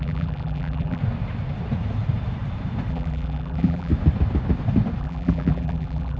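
Narrow-gauge steam train, hauled by tank locomotive 99 1782-4, running past with a steady low rumble. Irregular low thumps grow more frequent from about three and a half seconds in.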